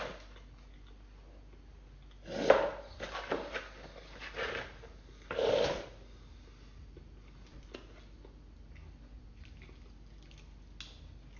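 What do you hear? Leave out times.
Fried chicken being handled and eaten.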